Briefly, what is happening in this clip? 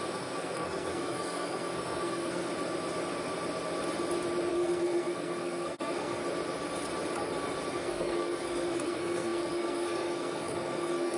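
Metal lathe running while a parting tool cuts off a 7 mm section of bush under coolant: a steady machine hum.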